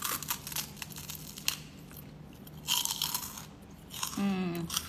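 Someone biting and chewing a crunchy snack: crisp crunches come in several short bursts, and a brief voiced sound follows a little before the end.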